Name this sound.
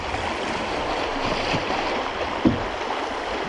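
river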